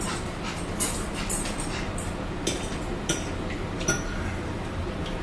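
Eating sounds: about six short, sharp clicks and smacks in the first four seconds, as a meal is eaten by hand from a plate.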